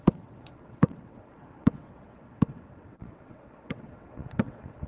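A basketball being dribbled: about seven sharp bounces, roughly one every three-quarters of a second, with a slightly longer pause around the middle.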